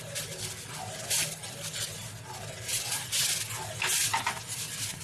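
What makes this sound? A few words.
ladle stirring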